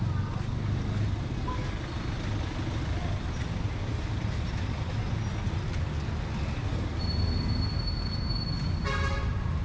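Steady rumble of street traffic, with a thin high whine for a couple of seconds near the end followed by one short vehicle horn toot about nine seconds in.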